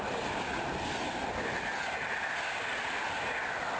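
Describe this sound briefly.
Frecciabianca passenger coaches running past at speed close by: a loud, steady rush of wheels on rail.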